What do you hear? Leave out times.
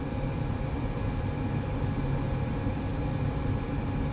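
Furnace running.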